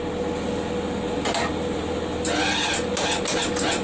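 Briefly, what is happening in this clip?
Welder's wire-feed motor running with the torch trigger held, a steady mechanical hum.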